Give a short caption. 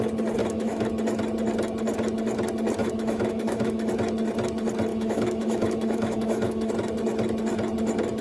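Singer 6680 sewing machine stitching at a steady speed.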